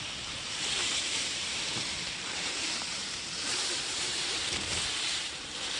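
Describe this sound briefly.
Wind buffeting the microphone and water rushing along a sailboat's hull under spinnaker: a steady rushing noise that swells and eases.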